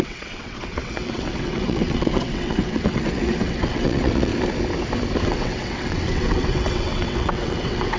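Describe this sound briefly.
Mountain bike ridden at speed on a rough track: wind rushing over the camera microphone and the tyres rumbling.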